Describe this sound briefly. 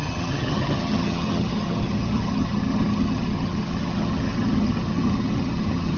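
Car engine droning steadily while driving, with road and tyre noise.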